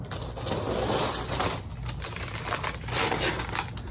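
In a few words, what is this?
paper receipt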